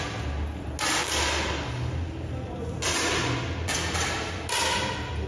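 10 m air rifles firing along a line of shooters: five or six sharp pops from different firing points, irregularly spaced, each followed by a short echo in the hall.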